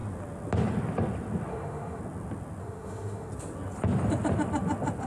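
Fireworks going off: two sharp bangs about a second in, then a louder bang near the end that breaks into a rapid crackle.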